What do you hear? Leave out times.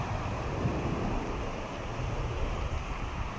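Small ocean waves breaking and washing over the sand at the water's edge, a steady rushing noise, with wind rumbling on the microphone.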